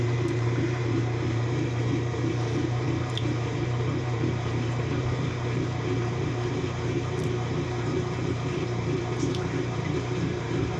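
Top-loading washing machine running, with water rushing in the tub over a steady low hum.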